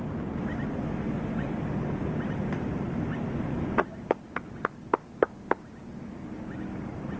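Steady background noise with faint short chirps. Just past the middle comes a quick run of seven sharp clicks, about four a second.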